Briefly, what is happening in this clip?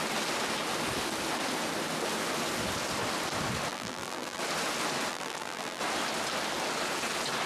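Heavy rain pouring steadily onto pavement in a thunderstorm.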